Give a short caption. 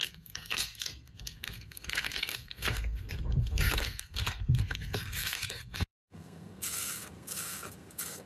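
Hands squeezing, stretching and pulling thick slime, making crackling, tearing sounds.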